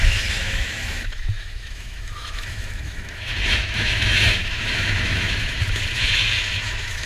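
Wind buffeting an action camera's microphone as a skier runs down a groomed slope, with the hiss of skis sliding over packed snow swelling twice. The sound changes abruptly about one and a half seconds in.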